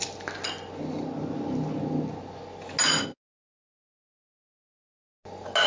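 Soft kitchen handling sounds of stuffing spice mix into slit green chillies: light taps and scrapes of a metal spoon on a plate, with a sharp clink about three seconds in. The sound then drops out completely for about two seconds before another clink near the end, as the chillies go into a glass jar.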